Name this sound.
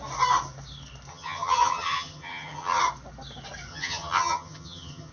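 chicken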